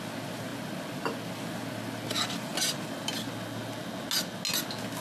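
Metal spoon stirring and scraping in a stainless steel sauté pan of shrimp and tomato sauce, giving scattered clinks against the pan, the two loudest close together near the end. A faint sizzle from the pan runs underneath.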